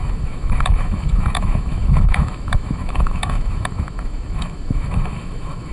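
Irregular clicks and knocks with low rumbling from a fawn Doberman moving over bare rock, picked up by a GoPro strapped to its back; the loudest knock comes about two seconds in, and the sounds die away near the end.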